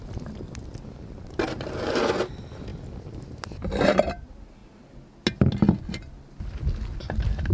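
A string of separate knocks, scrapes and clinks as split firewood is stacked on a round iron fire plate and clay dishes are handled.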